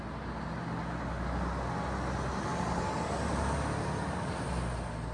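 A 1996 Mack fire engine's diesel engine running as the truck drives past, growing louder to a peak about three seconds in and then fading as it moves away.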